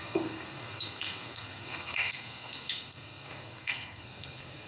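Split chickpea fritters frying in hot oil: a steady sizzle with scattered sharp pops and crackles.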